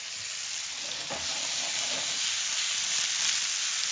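Steady sizzling of food frying in hot pans, as butter melts in one pan and chicken sears on high heat in another. The sizzle gets a little louder about a second in.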